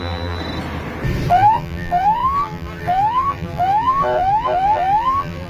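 Police car siren sounding short rising whoops in quick succession, starting about a second in, over a steady low engine and road drone.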